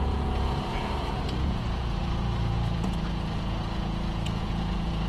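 Boat's outboard motor idling with a steady low hum; its pitch shifts slightly about one and a half seconds in.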